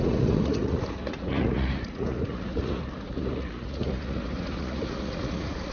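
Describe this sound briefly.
Wind buffeting an action camera's microphone over the rumble of mountain-bike tyres rolling along a dirt track.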